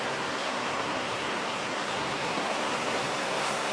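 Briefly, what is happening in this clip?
Steady rush of distant surf from the sea below: an even, unbroken hiss with no separate wave crashes standing out.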